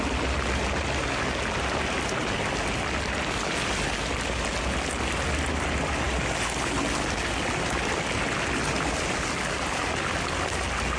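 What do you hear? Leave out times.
Hot oil sizzling steadily as chunks of meat deep-fry in a huge cauldron, with a low rumble underneath.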